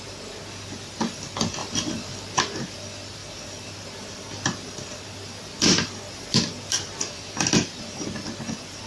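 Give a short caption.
Lock pick clicking and scraping against the pins of a brass Arrone pin-tumbler cylinder lock under tension.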